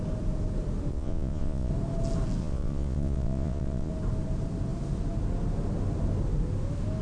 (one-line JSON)
{"title": "St. Thomas Oldridge Chapel, Oldridge Rd, United Kingdom - wind at the altar", "date": "2018-04-03 14:08:00", "description": "St. Thomas Oldridge Chapel near Whitestone recorded to Olympus LS 14 via a pair of Brady omni (Primo) mics spaced on a coathanger on the altar facing into the main nave. Typical spring day, sunshine, rain, breezy. Recorded at about 2.15 pm", "latitude": "50.75", "longitude": "-3.66", "altitude": "158", "timezone": "Europe/London"}